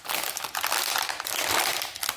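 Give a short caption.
Foil-lined plastic wrappers of Magnum ice cream bars crinkling and crumpling in the hands as they are handled and peeled open.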